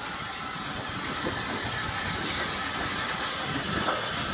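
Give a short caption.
Saddle-tank steam locomotive and its coaches passing close by, growing louder as it approaches, with steam hissing and the wheels clattering over the rails. A few sharp clanks come in the later part.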